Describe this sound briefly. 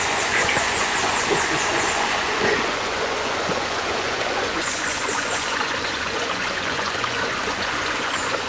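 A shallow forest stream trickling and burbling over rocks, steady throughout.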